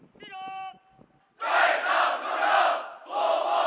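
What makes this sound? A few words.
crowd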